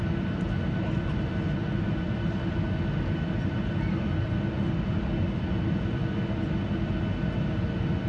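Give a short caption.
Steady cabin noise of a Ryanair Boeing 737-800 airliner on its landing approach: a loud, even roar of airflow and jet engines with a few steady whining tones running through it.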